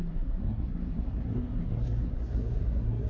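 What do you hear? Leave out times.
Steady low rumble of a Suzuki Hustler kei car's three-cylinder engine and tyre noise while driving, heard inside the cabin.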